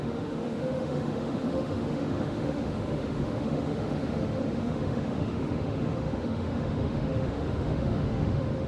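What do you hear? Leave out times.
Car-wash dryer blowers pushing air over the car, heard from inside the cabin: a loud, steady rush with a constant humming tone beneath it.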